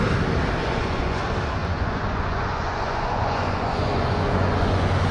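Steady roar of road traffic, with a car passing close by near the end.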